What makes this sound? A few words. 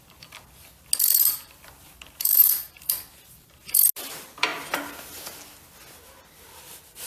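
ratchet wrench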